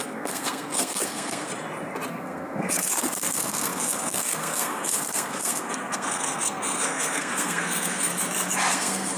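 Scattered scrapes and clicks, densest in the first half, over a steady background.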